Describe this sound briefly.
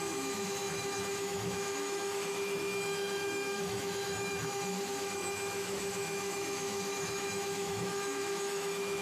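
CNC router's spindle running with a steady high whine while a ball end mill makes a contouring pass in wood. Lower tones shift and change underneath as the machine's axes move the cutter back and forth.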